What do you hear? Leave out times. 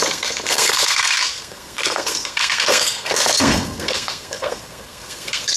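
Steel lifting chains on an engine hoist rattling and clinking in bursts as a V8 boat engine is lowered on them.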